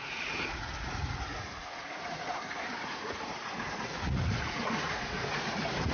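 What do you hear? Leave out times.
Water spilling and splashing through leaking canal lock gates in a steady rush.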